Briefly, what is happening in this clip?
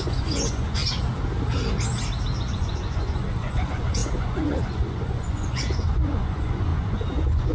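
Dark-eyed junco fledgling chirping.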